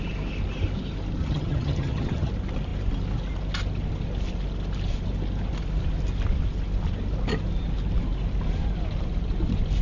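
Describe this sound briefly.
A boat's motor running steadily, a low hum.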